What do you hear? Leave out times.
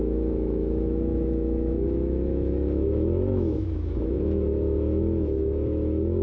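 Side-by-side UTV engine running while driving a rough dirt trail, its pitch rising and falling as the throttle comes on and off, with occasional knocks and rattles from the machine over the terrain.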